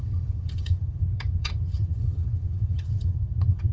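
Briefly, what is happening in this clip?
Small parts of a Bing 33 carburettor being handled and fitted together by hand: a run of light, scattered clicks and taps.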